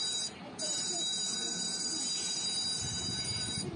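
Smartphone sounding its find-phone alert, set off from a paired i8 Pro Max smartwatch: a loud, steady, high-pitched ringing tone that breaks off briefly about half a second in and again near the end.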